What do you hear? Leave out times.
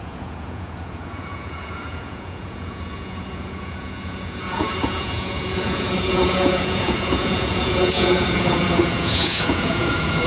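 Queensland Rail IMU electric multiple unit pulling into the platform.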